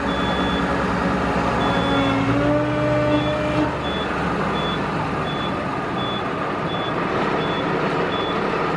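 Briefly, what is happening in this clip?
Rosenbauer aerial ladder platform's hydraulic stabiliser jacks being lowered.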